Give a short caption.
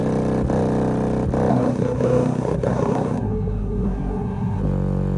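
Kicker Q-Class L7 10-inch square subwoofer playing a bass-heavy track in free air, with no enclosure, its cone at large excursion.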